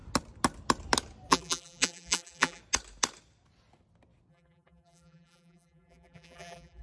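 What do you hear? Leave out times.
Farrier's driving hammer tapping a horseshoe nail through a steel shoe into the hoof wall.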